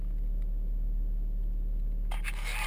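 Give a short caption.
1984 Toyota SR5 pickup's engine idling steadily, heard from inside the cab.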